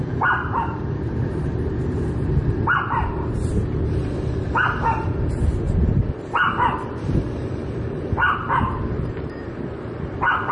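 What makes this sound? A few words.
dog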